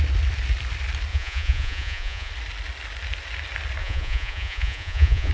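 Wind buffeting the recorder's microphone while riding a bicycle: an uneven low rumble, with a light crackling hiss above it.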